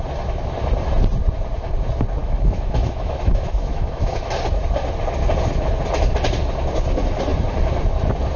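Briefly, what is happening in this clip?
Indian Railways sleeper coach running at speed, heard from inside: a loud steady rush of wheel and track noise with the clatter of wheels over rail joints.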